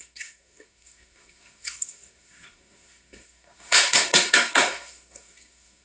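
Crumbly streusel topping of a freshly baked soboro bun crunching: a few faint crackles, then a quick run of about five sharp crunches around four seconds in.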